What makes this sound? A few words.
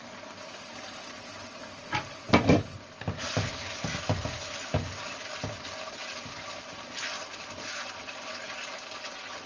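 simmering sauce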